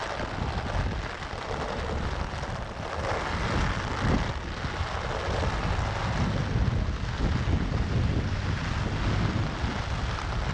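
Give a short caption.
Strong storm wind gusting over a GoPro's microphone in heavy rain: an uneven, buffeting rumble over a steady rain hiss, with scattered light taps.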